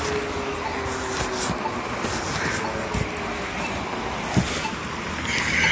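Street traffic noise, with a faint steady tone sliding slowly down in the first two seconds and a couple of light knocks; a vehicle passes, swelling near the end.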